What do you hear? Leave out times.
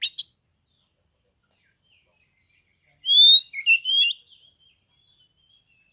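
Oriental magpie-robin (kacer) singing.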